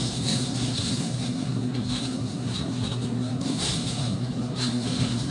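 Soft, intermittent crinkling of disposable plastic food-prep gloves handling cheese cut-outs and crackers, over a steady low room hum.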